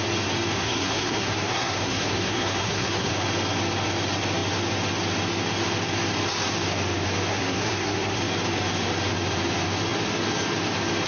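Liebherr LB 36 drill rig's diesel engine running with a steady drone while drilling, with three faint clicks.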